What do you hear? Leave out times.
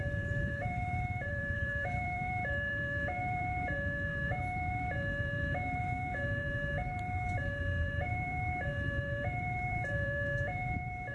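Railroad level-crossing warning alarm sounding a steady two-tone high-low signal, the two notes alternating evenly and without a break, which signals that a train is approaching. Underneath it is the low rumble of motorcycle engines waiting at the crossing.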